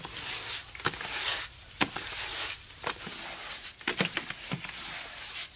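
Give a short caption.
Irregular scrapes, slaps and knocks of bare hands working wet mud plaster.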